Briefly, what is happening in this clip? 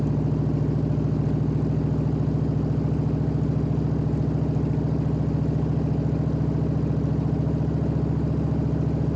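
1986 Chevy C-10 pickup's engine cold-started.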